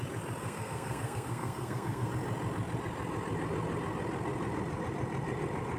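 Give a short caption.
Indian Railways diesel locomotive's engine running with a steady low hum as it hauls a passenger train past.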